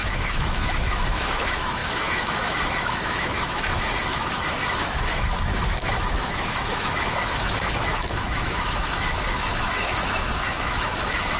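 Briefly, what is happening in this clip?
Small waves lapping and trickling at the water's edge.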